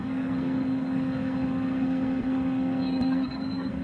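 Volvo excavator's diesel engine running at a steady pitch, a low hum, with a faint high whine near the end.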